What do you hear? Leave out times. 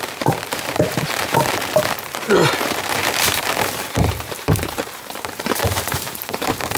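Wet dead branches snapped and broken up for firewood: a scatter of sharp cracks, with a couple of heavier thunks of wood knocking down.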